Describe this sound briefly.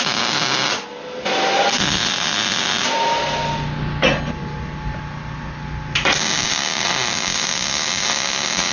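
Wire-feed arc welding on a steel rod bracket. It starts as several short bursts of tack welds.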